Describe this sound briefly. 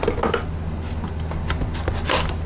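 Irregular clicks, knocks and scrapes of a plastic battery case and its taped cell pack being handled as the pack is pulled out of the case.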